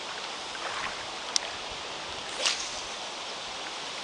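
A spinning reel's bail snapping shut with one sharp click about one and a half seconds in, just after the cast, then a brief rustle about a second later, over a faint steady outdoor background of wind and lapping water.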